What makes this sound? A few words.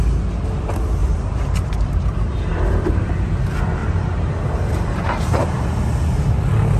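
traffic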